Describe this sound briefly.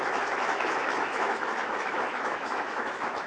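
Audience applauding.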